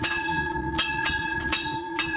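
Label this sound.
level crossing bell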